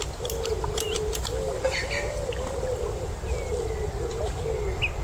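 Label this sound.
bird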